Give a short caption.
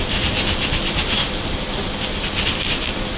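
Fine-tooth plastic comb scratching over a dry, dandruff-flaked scalp through short coarse hair: a continuous run of quick, crisp scratches, with a few louder strokes as flakes are scraped loose.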